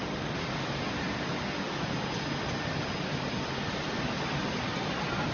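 Table-leg sanding machine running steadily, its motors and sanding heads making an even, continuous noise as a curved wooden table leg is fed through its rollers.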